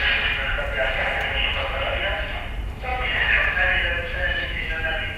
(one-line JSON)
{"title": "Sint-Jans-Molenbeek, Belgium - Broken intercom", "date": "2013-03-24 18:12:00", "description": "A broken intercom was transmitting the sounds from the interior of a flat into the public space of the road. The sound was treble-heavy and could be heard from a surprising distance. Recorded with EDIROL R09 amd onboard microphones, sat on a piece of the door very close to the intercom.", "latitude": "50.85", "longitude": "4.32", "altitude": "38", "timezone": "Europe/Brussels"}